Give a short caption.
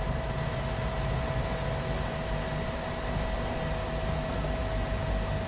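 Electric motor-driven centrifugal seal air fan running up to speed.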